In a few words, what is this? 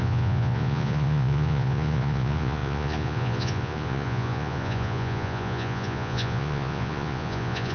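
handling noise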